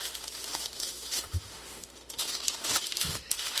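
Clear plastic wrapping around bundles of yarn skeins crinkling and rustling as they are handled and lifted out of a box, with two soft low thumps.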